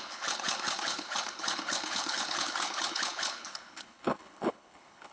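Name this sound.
airsoft gun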